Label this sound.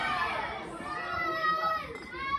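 children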